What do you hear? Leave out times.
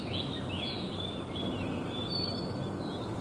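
Small birds giving repeated short, high chirps and twitters over a steady low background rumble.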